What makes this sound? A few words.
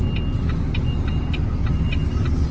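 truck reversing alarm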